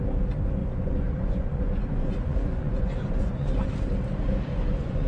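Ship's inboard engine running steadily, a low even drone, with a few faint clicks over it.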